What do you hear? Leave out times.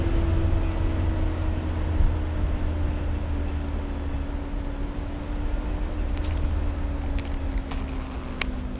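Car driving on a paved road: steady road rumble with a humming tone from the drivetrain that holds.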